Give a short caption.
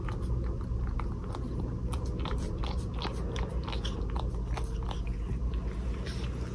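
A cat chewing its food from a dish at close range: a steady run of small, crisp clicks.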